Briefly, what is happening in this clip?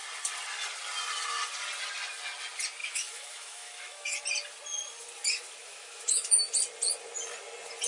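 Hand brooms sweeping a hard floor: a steady scratchy brushing.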